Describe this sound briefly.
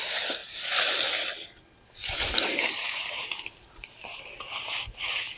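Dry straw mulch being pulled apart and spread by gloved hands: faint rustling and crunching in uneven spells with short pauses.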